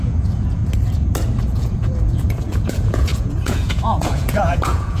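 Sharp knocks of a ball being hit in a game, half a dozen spread out, the loudest near the end, with short voices calling out between them over a steady low rumble.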